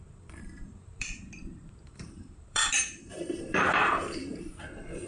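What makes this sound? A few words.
pot stirring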